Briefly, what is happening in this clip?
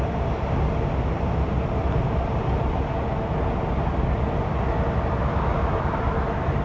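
Steady road and engine noise inside the cab of a vehicle cruising on a motorway: a constant low rumble with a faint steady drone above it.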